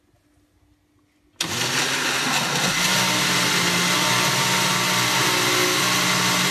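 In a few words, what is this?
blender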